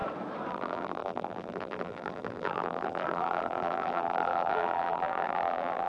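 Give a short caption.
Live track sound of a greyhound race.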